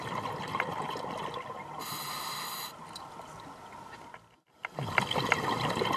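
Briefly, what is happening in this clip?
Scuba diver's open-circuit regulator breathing underwater: bubbling, gurgling exhaust bubbles in four long runs with short pauses between, some with a brief hiss.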